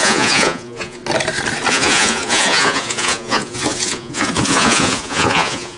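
Clear plastic wrapping crinkling in irregular bursts while a card box is handled and slid out of it, with a few brief tearing-like rustles.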